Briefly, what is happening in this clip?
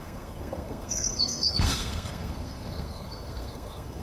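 Forest ambience of birds chirping and calling in short bursts.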